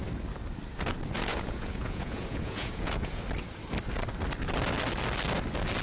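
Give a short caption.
Wind buffeting the microphone of a TomTom Bandit action camera on a moving road bike.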